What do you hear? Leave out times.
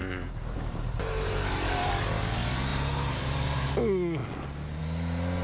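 Suzuki GSX-S1000F's inline-four engine running as the motorcycle pulls away at low speed.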